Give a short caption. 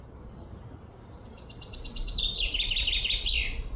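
Birds calling.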